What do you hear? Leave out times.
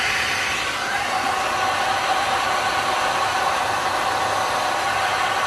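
Heat gun running steadily, a constant whine under a rush of blown air.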